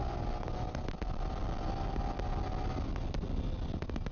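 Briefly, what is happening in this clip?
Yamaha sport motorcycle's engine pulling along the road, its pitch rising and falling several times as the rider accelerates and eases off through corners. Heavy wind rumble on the action-camera microphone runs underneath.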